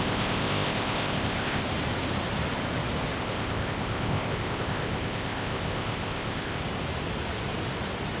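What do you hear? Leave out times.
Steady rushing of white water from a jungle waterfall and its rocky rapids.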